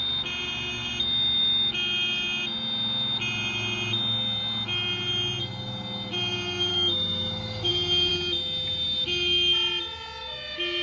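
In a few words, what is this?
siren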